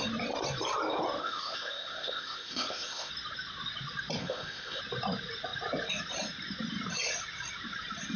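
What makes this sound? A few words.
plastic bag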